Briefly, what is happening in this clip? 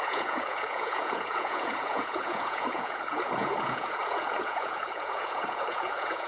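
Shallow river running over stones in a riffle: a steady babbling rush of water.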